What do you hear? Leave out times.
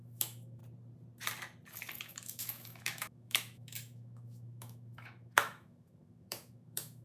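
Plastic and silicone fidget toys being picked up and set down on a board by hand: a run of sharp taps and clicks.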